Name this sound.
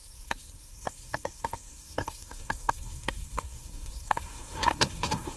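4WD switch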